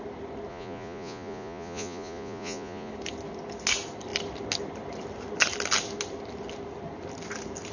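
Small plastic slime tub being opened by hand: a few scattered clicks and crackles of the plastic lid and seal, over a faint steady hum.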